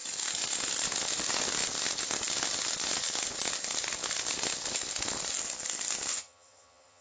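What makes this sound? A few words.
electric arc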